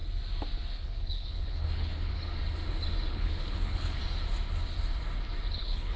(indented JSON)
{
  "title": "沙港村, Huxi Township - Small village",
  "date": "2014-10-22 08:29:00",
  "description": "Small village, Traffic Sound, Birds singing",
  "latitude": "23.61",
  "longitude": "119.63",
  "altitude": "11",
  "timezone": "Asia/Taipei"
}